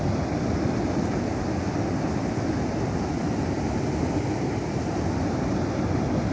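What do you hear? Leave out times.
Muddy floodwater from an overflowing reservoir rushing over a rocky spillway ledge, a steady, unbroken rushing noise.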